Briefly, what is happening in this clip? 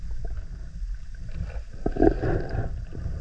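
Muffled underwater sound picked up by a camera in a waterproof housing: a steady low rumble of moving water.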